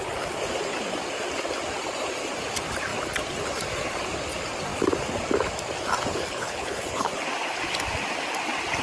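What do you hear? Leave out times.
Shallow river rushing over rocks: a steady hiss of flowing water.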